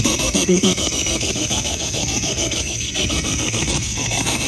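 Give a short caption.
Spirit box sweeping through radio stations: a steady static hiss broken by rapid, evenly spaced clicks as it jumps from station to station.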